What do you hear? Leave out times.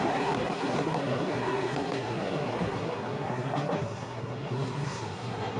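A Japanese level-crossing alarm dings over and over in a steady pulse.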